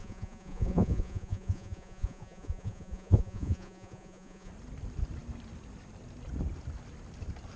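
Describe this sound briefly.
Wind buffeting the microphone in irregular low gusts.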